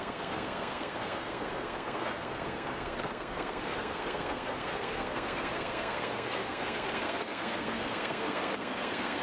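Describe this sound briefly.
Surf breaking and churning, with wind buffeting the microphone and the steady low drone of outboard engines on boats crossing the waves.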